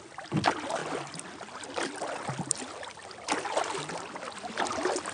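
Kayak paddle strokes: the blades dipping and pulling through the lake water, with splashes and drips off the paddle at irregular intervals of a second or so.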